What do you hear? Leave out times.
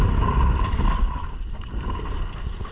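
Wind rumbling on the microphone over the steady noise of a small open fishing boat at sea, with a faint steady hum.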